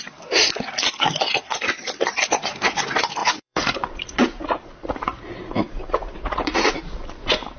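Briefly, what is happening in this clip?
Close-miked wet chewing and mouth sounds of someone eating soft, saucy rice cakes and fish cakes, a dense run of small smacks and clicks.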